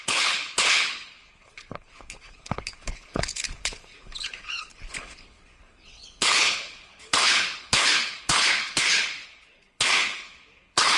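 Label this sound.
pistol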